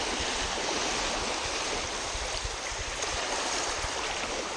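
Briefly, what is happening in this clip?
Small waves washing up over sandy shallows, a steady wash of water.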